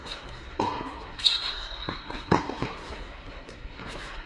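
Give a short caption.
A tennis rally on an indoor hard court.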